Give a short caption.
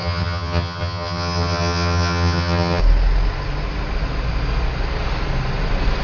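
Truck under way.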